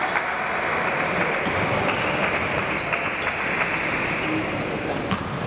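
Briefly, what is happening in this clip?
Basketball game in a large hall: a ball bouncing and sneakers squeaking on the hardwood court, over a steady noisy din of the hall.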